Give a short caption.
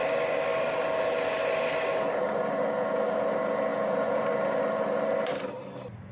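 Drill press running with a steady whine while its bit bores into a hardwood block.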